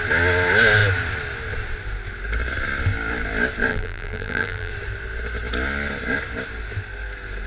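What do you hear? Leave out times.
Dirt bike engine under way, its pitch rising and falling over and over with the throttle, over a low rumble, with scattered knocks of the bike over rough ground.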